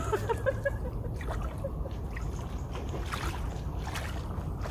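Shallow lake water sloshing gently around the legs of two people wading in, over a steady low wind rumble on the microphone. In the first second there is a quick run of short high notes.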